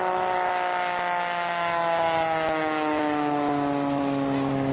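Oracle Challenger aerobatic biplane's piston engine and propeller running at high power as the plane pulls up into a vertical climb, a steady drone of several tones sliding slowly down in pitch.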